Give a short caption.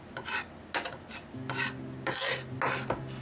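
A kitchen knife and chopped spinach scraping across a wooden cutting board and onto a stainless steel tray as the greens are gathered up. There are about six short rasping scrapes.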